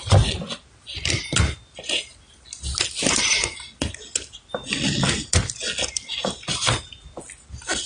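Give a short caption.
A small pick scraping and clicking inside the engine's oil pressure sensor port as it prises at the oil screen, in irregular sharp clicks and short scratches.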